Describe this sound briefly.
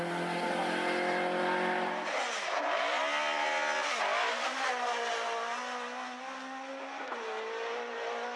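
Mk2 Ford Escort rally car engine revving hard at speed, the pitch climbing and dropping again and again through gear changes and lift-offs, heard over several separate passes that cut in abruptly one after another.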